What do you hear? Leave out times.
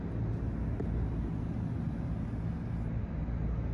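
Steady low outdoor rumble with a faint hum.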